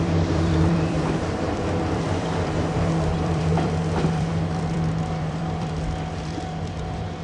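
Diesel train engine running steadily with a low, even hum, slowly getting quieter.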